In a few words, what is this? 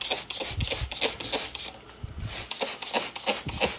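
spray bottle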